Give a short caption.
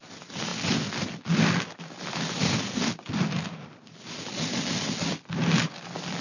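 Hands crushing and crumbling gritty reformed gym chalk: a string of dry crunching, crackling squeezes, one after another with short pauses between.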